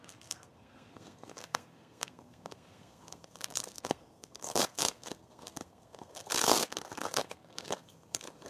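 White wrapping around a shipped plant being pulled open and torn by hand, crinkling and crackling in irregular bursts that begin a few seconds in, with the loudest, longest rustle about two-thirds of the way through.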